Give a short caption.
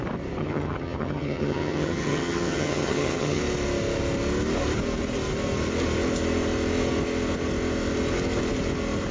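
2021 Yamaha Tenere 700's 689 cc parallel-twin engine running under way, its pitch rising and falling repeatedly as the throttle is rolled on and off.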